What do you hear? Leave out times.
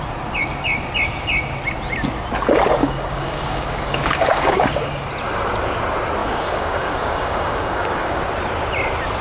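Steady rush of flowing river water, with a small bird chirping short runs of quick notes at intervals.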